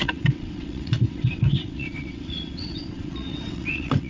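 Light knocks and taps of a wooden ruler and paper pattern being handled on a wooden tabletop: a handful in the first two seconds and one more near the end.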